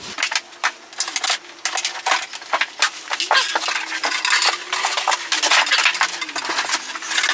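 Handling noise: irregular clicks, clinks and knocks as the diesel heater's board-and-pipe window mount is worked on and picked up, over a faint steady hum.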